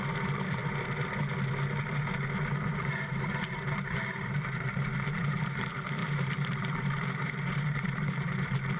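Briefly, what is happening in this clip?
Steel runners of a DN iceboat rumbling over hard ice at high speed, mixed with strong wind on the microphone.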